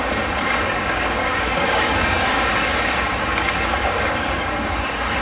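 Steady ice hockey rink background noise: a low rumble under an even hiss, with no distinct knocks or voices.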